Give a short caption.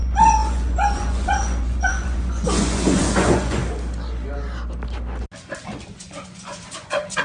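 A husky puppy whimpering and yipping in a run of about eight short cries, each falling in pitch, over a steady low hum.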